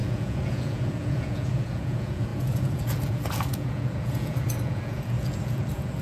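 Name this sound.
budgerigar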